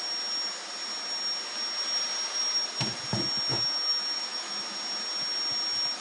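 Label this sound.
electric motor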